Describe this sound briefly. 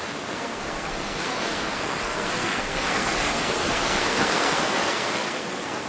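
Small surf washing up a sandy beach among rocks, each wave swelling and fading in a steady wash. The biggest surges come early.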